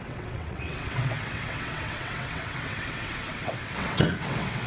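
Steady background noise, broken about four seconds in by a sharp metallic click as wires are worked off the terminals of a Ford starter relay.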